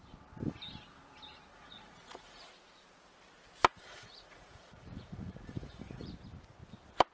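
Chef's knife slicing a tomato on a wooden cutting board, with soft cutting and two sharp knocks of the blade against the board, about halfway through and again near the end.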